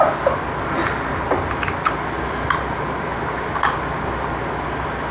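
Light, irregular clicks and taps of small plastic toy accessories, a doll's cake pop and cup, being handled and fitted together, about eight in all with a sharper click about four seconds in.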